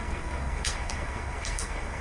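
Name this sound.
room tone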